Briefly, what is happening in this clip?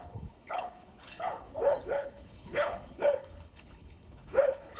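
A dog barking repeatedly, about ten short barks, mostly in quick pairs.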